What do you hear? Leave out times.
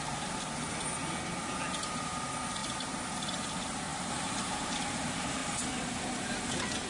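Steel bar peeling and straightening machines running on a production line: a steady mechanical hum with a few constant motor tones. A handful of sharp clicks cut through it.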